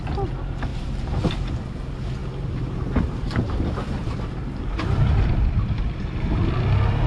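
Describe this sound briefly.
Small outboard motor running at low speed on an aluminium boat, with water and wind noise.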